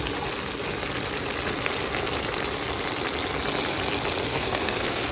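Shredded cabbage and onion sizzling in a hot pan as they stir-fry: a steady frying hiss with a few faint ticks.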